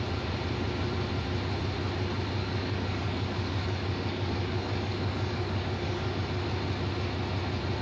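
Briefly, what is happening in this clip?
Diesel-electric locomotive standing at idle, its engine running with a steady low throb.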